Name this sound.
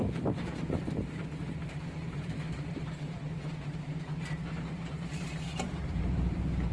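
truck engine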